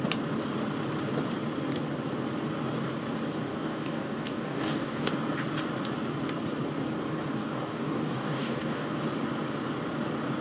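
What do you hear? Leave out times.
Diesel railcar's engine idling steadily, heard from inside the cabin while the car stands still.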